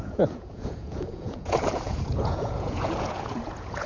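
Water splashing and sloshing in shallow river water as a hooked Atlantic salmon is brought in to be landed, starting suddenly a little under two seconds in and going on unevenly.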